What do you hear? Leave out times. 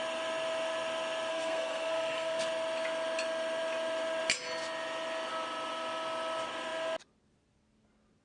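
Electric drive of a metal-forming press running with a steady whine as it presses a thin steel sheet.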